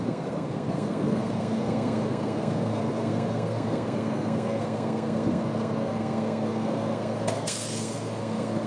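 2005 Mack CV713 garbage truck's diesel engine idling with a steady drone. About seven and a half seconds in, a short hiss of air is let off from the truck's air brake system.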